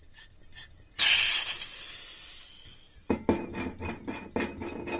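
A screw-thread EN417 gas cartridge being unscrewed by hand from a hose regulator: light clicking of the threads, then about a second in a short loud hiss of gas as the seal parts, fading over a couple of seconds. The hiss stops because the cartridge's check valve shuts. The turning then goes on as a squeaky rubbing scrape of the metal threads.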